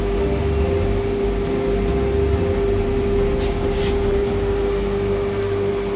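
Axiom AR4 Pro CNC router's Z axis driving the spindle slowly down toward a tool-length touch-off puck during automatic tool zeroing: a steady, even motor whine over a low hum.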